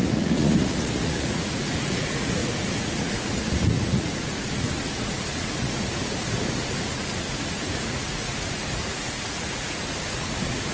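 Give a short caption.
Heavy rain pouring steadily during a severe thunderstorm.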